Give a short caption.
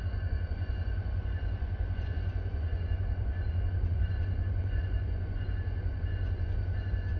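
Wood-chip hopper cars of a freight train rolling past at a crossing, steel wheels clicking and clattering over the rails with a heavy low rumble.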